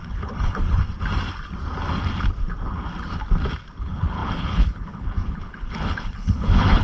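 Canoe paddle strokes, a water swish roughly every second or so, over low wind rumble on the microphone. A sharp click near the end.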